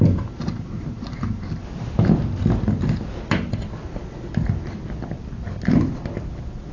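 Small handling noises as the earth wire's insulation sleeving is swapped and the wire is worked into the switch fascia's earth terminal: scattered light clicks and rustles, with a sharper click about five and a half seconds in.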